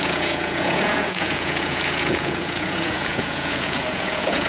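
Mitsubishi Grendia LPG forklift's engine running steadily as the forklift backs up and turns on gravel, with scattered crackles and ticks over the engine.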